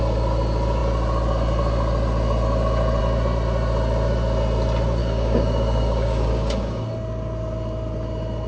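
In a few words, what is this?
diesel engine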